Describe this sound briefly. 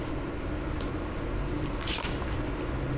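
Tarot cards being handled at the deck and drawn off it, with short sharp card snaps.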